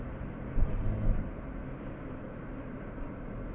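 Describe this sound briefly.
Car driving on a road: steady road and engine noise.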